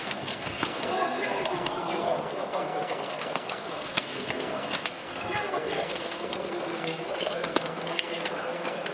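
Steel weapons striking plate armour and shields in many quick, irregular clanks during an armoured melee, over shouting voices.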